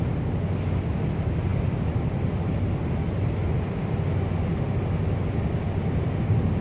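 The motor ship MS Sunnhordland under way: a steady low rumble of the ship's engine and hull, mixed with wind and rushing water noise.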